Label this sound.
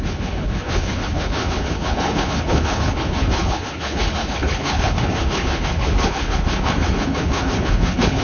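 steam train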